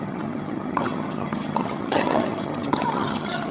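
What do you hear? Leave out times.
Tennis ball hit by rackets and bouncing on a hard court during a doubles point.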